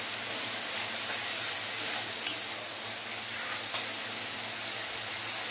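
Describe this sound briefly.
Mustard-and-poppy-seed masala paste sizzling steadily as it fries in oil in an aluminium kadai, the oil already separating out of the masala. A metal spatula scrapes and taps against the pan now and then as it is stirred.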